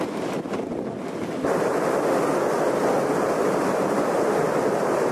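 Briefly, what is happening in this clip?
Steady rushing of wind and sea on the open deck of a moving ocean liner, with wind buffeting the microphone.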